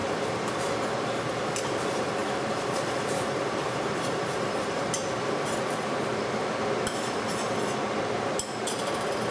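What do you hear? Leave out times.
Metal spoon stirring sauce in a stainless steel saucepan, scraping and clinking against the pan in many short taps.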